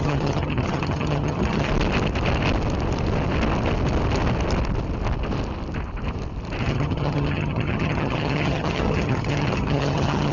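Strong storm wind buffeting the microphone: a loud, unbroken rumbling roar that eases slightly for a moment in the middle.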